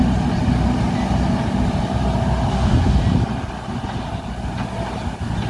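JCB backhoe loader's diesel engine running steadily as the machine drives along a dirt track, growing quieter about three seconds in as it moves off behind the trees.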